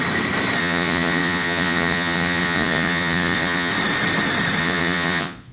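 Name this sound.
food chopper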